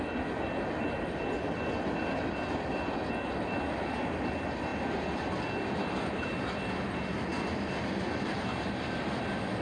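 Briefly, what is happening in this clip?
Freight train cars rolling past: a steady rumble and clatter of steel wheels on rail.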